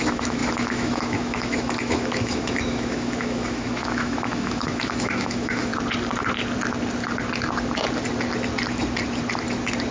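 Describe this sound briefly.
Cat eating wet cat food from a ceramic dish: a steady run of small, quick licking and chewing clicks and smacks.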